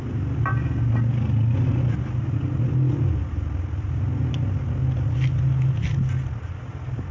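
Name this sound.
rumble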